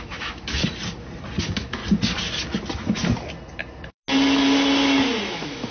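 Irregular clicks, knocks and scratches as a kitten clambers on plastic cat-litter jugs. After a short break, the loudest sound is a steady electric-motor hum, like a vacuum cleaner or blender, that then winds down, falling in pitch and fading.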